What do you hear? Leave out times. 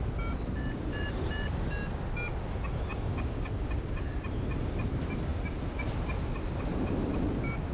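Paragliding variometer (XC Tracer Maxx) beeping in a quick series of short tones that shift in pitch: the climb tone, a sign the glider is rising in lift.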